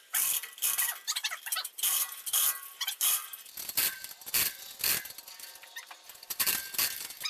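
Chain hoist being worked under a heavy load of roughly 6,800 pounds, giving a run of irregular metallic clicks and chain rattles.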